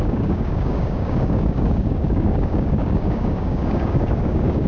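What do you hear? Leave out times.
Wind blowing steadily across the microphone, a loud low rush, with the wash of open sea beneath it.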